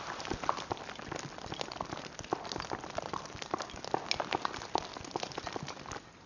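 Gritty crunching and crackling on wet sandy, gravelly ground, many small sharp clicks over a light hiss, as a steel bottle is set down on it. The crackling stops abruptly about five and a half seconds in.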